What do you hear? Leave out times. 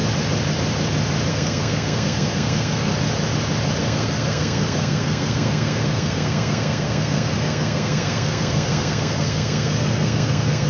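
Truck engine idling steadily under an even hiss.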